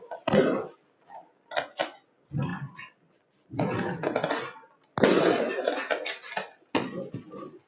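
New Year's firecrackers and fireworks going off across the city: an irregular run of sharp bangs and crackling bursts, with a longer dense crackle about four and a half to six and a half seconds in.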